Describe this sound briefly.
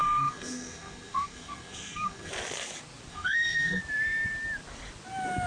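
A boy's high-pitched mock whimpering: a few short squeaks.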